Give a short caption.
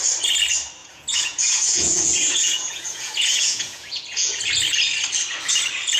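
Budgerigars chattering and warbling in a rapid, continuous stream of high chirps and short squawks, with brief pauses.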